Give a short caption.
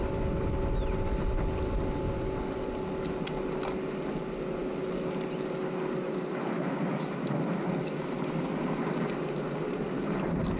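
Wind buffeting an action camera's microphone while cycling on asphalt, the rumble rising and falling in gusts. Under it runs the steady hum of the bicycle rolling along the road.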